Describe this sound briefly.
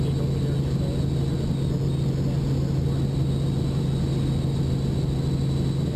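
Helicopter cabin noise in steady flight: the engine and rotor drone loudly and evenly, with a thin steady high whine above.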